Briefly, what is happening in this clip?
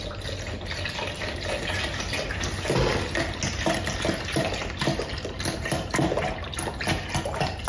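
Soy milk pouring from a carton into a plastic measuring jug: a soft trickle.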